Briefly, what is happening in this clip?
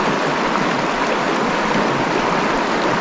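Shallow mountain stream rushing over rocks and boulders in a riffle: a steady, even flow of water.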